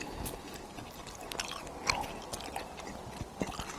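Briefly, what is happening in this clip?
Close-miked eating of tteokbokki, chewy rice cakes in spicy sauce: chewing and biting with scattered sharp clicks and smacks.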